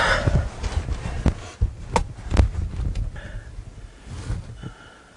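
Rustling and bumping close to the microphone as the camera is handled against clothing and bedding, with two sharp knocks about two seconds in.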